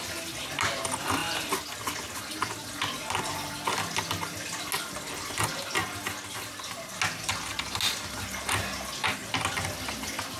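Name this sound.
clicks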